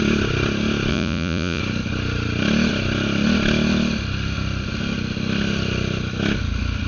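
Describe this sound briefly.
2004 Yamaha YFZ450's single-cylinder four-stroke engine under race throttle, revving up and falling off again and again as the quad is ridden over a rough dirt trail.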